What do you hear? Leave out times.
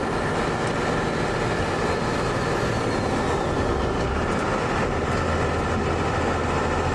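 Cummins diesel pickup engine with compound turbochargers, heard from inside the cab while pulling onto a highway: a steady, loud engine drone with faint turbo whistles that rise and fall.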